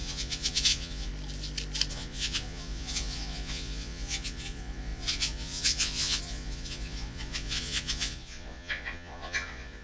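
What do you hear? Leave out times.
A small knife peeling and cutting a raw onion.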